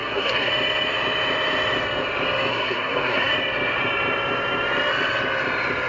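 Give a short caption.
1/14-scale RC hydraulic excavator working as it digs and swings a load. It makes a steady mechanical whine with several tones, which dips and recovers in pitch a few times as the machine takes load.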